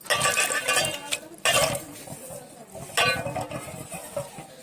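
Water splashing and sloshing in a basin as coriander leaves are washed by hand, in a few short bursts.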